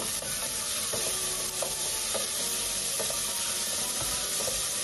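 Chopped onion and garlic sizzling in olive oil in a stainless steel pot, sautéing toward translucent for a sofrito. A wooden spoon stirs the pan, with light scrapes and taps against the pot every half second or so.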